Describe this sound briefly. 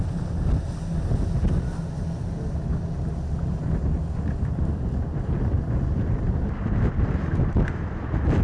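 Passenger ferry's engines running with a steady low drone as the boat moves off across the water.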